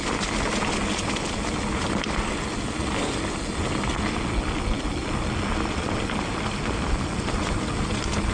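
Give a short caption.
Mountain bike rolling down a dirt track strewn with leaves: steady tyre noise with wind rumbling on the microphone, and scattered small clicks and rattles of the bike over bumps.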